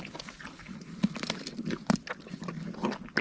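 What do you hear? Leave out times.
Donkeys chewing watermelon rind and grass close to the microphone: a continuous run of crunching clicks.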